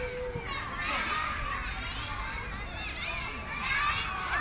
碧湖公園, Taipei City - Kids play area
Sitting in the park, Kids play area
Binaural recordings
Taipei City, Taiwan, 15 March 2014, 16:49